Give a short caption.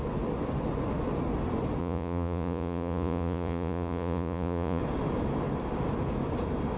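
Steady cabin noise of an airliner with its jet engines running: an even, unbroken rush that is heaviest in the low end and carries a faint steady whine.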